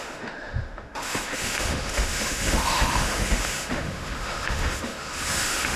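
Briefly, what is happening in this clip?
Mountain bike rolling down a steep dirt trail: tyre noise on dirt with frequent small clicks and knocks from the bike rattling over rough ground, and wind on the microphone.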